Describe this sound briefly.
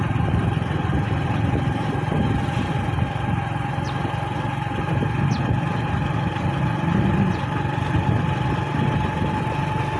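Motorcycle engine running steadily while riding along a rough rural track.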